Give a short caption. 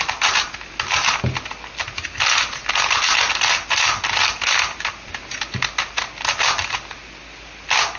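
Crazy 3x3 Plus Mars plastic puzzle cube being turned by hand: quick runs of clicking and clattering layer turns in several bursts, with short pauses between them.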